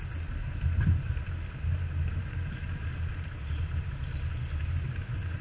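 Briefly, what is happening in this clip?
Jeep running on an off-road trail: a steady low engine and road rumble with a few scattered knocks and rattles.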